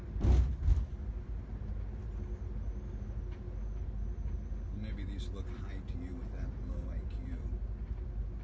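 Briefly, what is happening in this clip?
Bus driving at road speed, heard from inside at the front.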